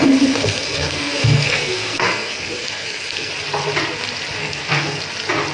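Chopped potatoes, onions and tomatoes sizzling in oil in an aluminium pressure cooker pot. A spatula stirs them, scraping and knocking against the pot about five times.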